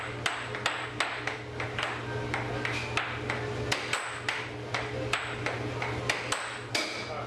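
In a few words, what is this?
air hockey table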